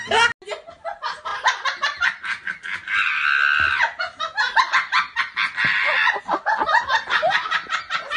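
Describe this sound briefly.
Hearty human laughter in quick, repeated ha-ha pulses.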